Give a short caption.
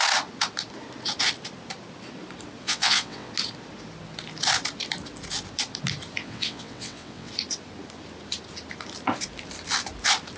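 3D-printed Ripple Dodecahedron twisty puzzle being turned by hand.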